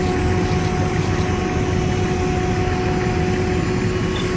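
A fire engine's motor running steadily: a low rumble with a steady whine held on one pitch.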